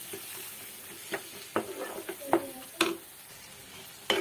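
Spatula stirring chopped tomatoes and onions frying in oil in a pan: a low sizzle with several sharp knocks and scrapes of the spatula against the pan, the loudest about three seconds in.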